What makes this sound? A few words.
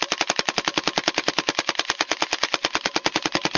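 air rifle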